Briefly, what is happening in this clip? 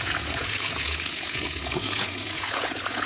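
Water splashing and sloshing as hands stir and rub through a basin of small fish to wash them, with many small splashes in quick succession.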